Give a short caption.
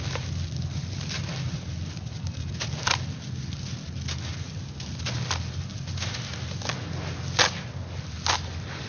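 Crumbled dry cement grit poured in a stream onto a pile of rubble: a steady hiss of falling grit full of small crackling ticks.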